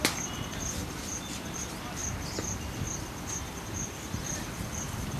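An insect chirping steadily outdoors, a short high-pitched pulse repeating about twice a second, over a steady low rumble. One sharp click comes a little under half a second in.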